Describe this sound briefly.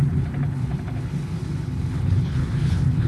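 Steady low rumble of a car's engine and tyres on the road, heard from inside the cabin while driving.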